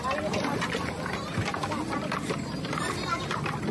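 Irregular metallic clinks and knocks of a steel ladle against a steel pot as rose syrup is ladled over ice into milk, with voices chattering in the background.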